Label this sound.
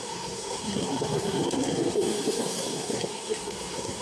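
water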